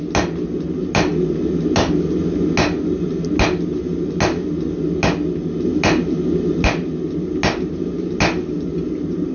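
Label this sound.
hammer on anvil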